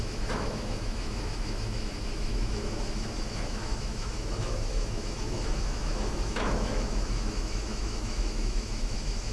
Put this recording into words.
tree branches on the top of metal shed, moved by wind, dry leaves inside, steps, distant thunder, cicadas ...